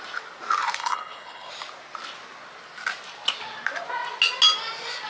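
Dishes and utensils clinking as panipuri are eaten: scattered taps and clinks, the loudest two close together about four seconds in, ringing briefly.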